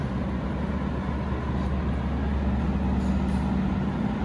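Fire engine's diesel engine running steadily as the rig pulls out of the firehouse bay, a low hum that grows slightly louder toward the end.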